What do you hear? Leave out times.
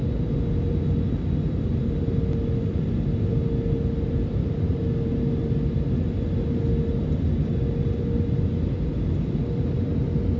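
Airliner cabin noise beside the wing-mounted turbofan engine during the approach descent: a steady rumble of engine and rushing air.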